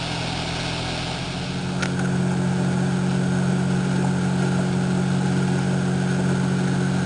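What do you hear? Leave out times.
Boat outboard motor running under way.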